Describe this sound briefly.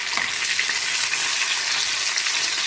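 Large head-on shrimp, dusted in flour, sizzling steadily in hot olive oil in a frying pan, with fine crackling throughout. Occasional light scrapes and clicks of metal tongs turning them.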